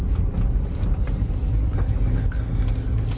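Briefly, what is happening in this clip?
Steady low rumble of a Toyota car driving, heard from inside the cabin: engine and road noise.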